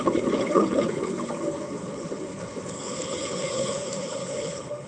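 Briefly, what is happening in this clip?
Scuba regulator breathing heard underwater: long bursts of bubbling exhalation alternating with the hiss of inhalation, repeating over several breaths.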